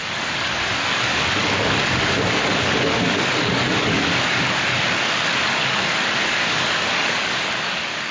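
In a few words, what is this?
rain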